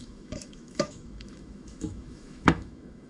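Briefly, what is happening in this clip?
Loud, steady sizzle of a pork and vegetable stir-fry in a frying pan, cut off abruptly a moment in. After it come faint scattered clicks and ticks.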